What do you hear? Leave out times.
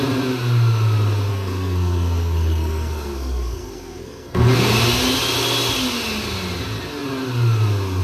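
Blender motor running and changing speed in steps as a rotary selector switches it between the voltage taps of a transformer, the higher the voltage the faster it spins.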